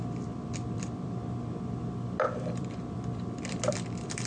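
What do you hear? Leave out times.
Thin plastic ice candy bag being handled and twisted closed: soft crinkling and crisp rustling.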